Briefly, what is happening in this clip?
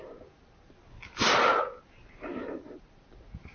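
A man's forceful breaths out through the mouth, one with each press of a seated dumbbell shoulder press.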